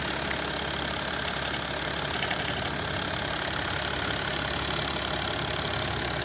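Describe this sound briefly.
Mercedes OM642 3.0-litre V6 turbodiesel idling steadily while hot, heard up close at the engine during a crankcase blow-by oil-cap test.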